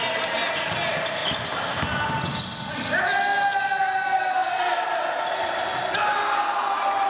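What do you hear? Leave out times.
Basketball being dribbled and bounced on a hardwood gym court during play, with players' voices calling out across the court.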